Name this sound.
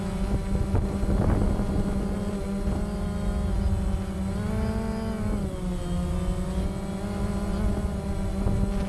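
drone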